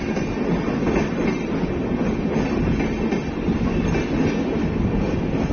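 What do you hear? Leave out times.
Indian Railways passenger train of LHB coaches rolling past on the next track.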